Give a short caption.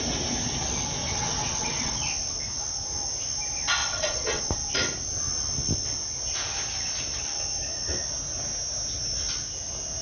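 Steady high-pitched insect chorus chirring without a break.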